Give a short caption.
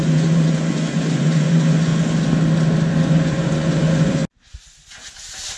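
Pressure washer spraying water, a steady hiss.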